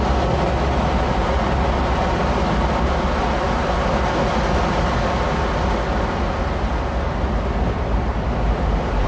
Sec., Huhai Rd., Zhongshan Dist., Keelung City - On the coast
sound of the waves, Rocky, On the coast, Traffic Sound, Thunder
Zoom H2n MS+XY +Sptial Audio
Keelung City, Taiwan, August 2016